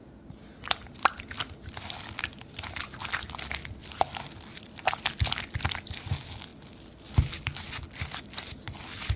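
A spatula mixing beaten egg into cooked choux paste in a glass bowl: the egg is worked into the cooked flour-and-butter dough. The mixing sounds are sticky, with many sharp clicks and taps of the spatula against the glass and a few dull knocks. They start about half a second in and stop just before the end.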